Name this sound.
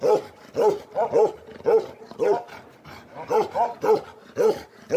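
dog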